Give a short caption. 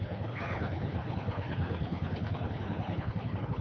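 Steady low rumble of an engine running.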